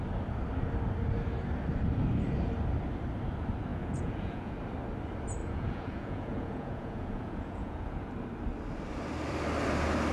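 Airbus A380's four jet engines swelling to a loud broad roar over the last few seconds, over a deep steady drone, as the airliner takes off. Before it there is a steady low rumble with a few faint high chirps.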